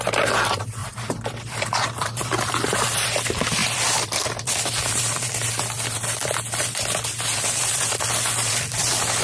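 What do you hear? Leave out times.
A mail package being opened by hand: packaging tearing and crinkling in quick irregular crackles.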